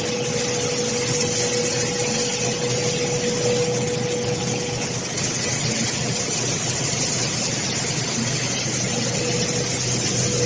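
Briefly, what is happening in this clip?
A4 paper slitting and sheet-cutting line running steadily: a constant machine hum and hiss with a steady mid-pitched whine.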